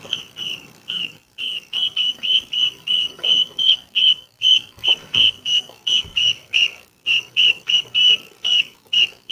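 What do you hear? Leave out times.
Baby budgerigar chicks, about two to three weeks old, giving short high begging chirps while being spoon-fed.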